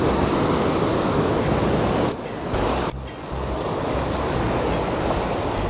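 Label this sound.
ocean surf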